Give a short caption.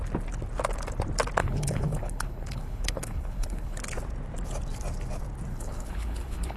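Close-up eating sounds of someone eating fried rice and curried chicken by hand: wet chewing and lip smacks, with fingers squishing and scooping rice on a plate, many small clicks and smacks throughout.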